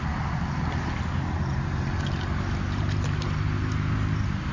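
Hands sloshing and groping in shallow muddy water, with a few small splashes, over a steady low engine drone.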